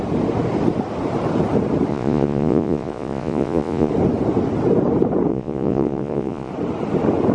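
Surf breaking and washing up a sandy beach, with heavy wind buffeting the microphone; the rushing noise swells and eases as the waves come in.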